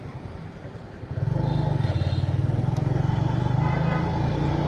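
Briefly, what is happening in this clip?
TVS Metro Plus 110 cc single-cylinder motorcycle engine running on the road.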